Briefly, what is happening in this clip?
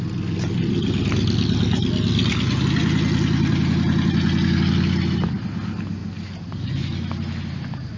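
A car engine running loud and steady, revving up and down.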